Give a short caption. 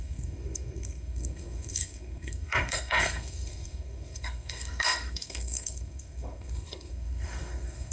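Raw lamb chops handled on a ceramic plate.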